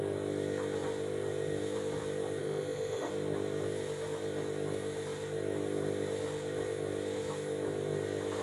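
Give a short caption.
Candy front-loading washing machine spinning its drum: a steady motor whine over a low hum.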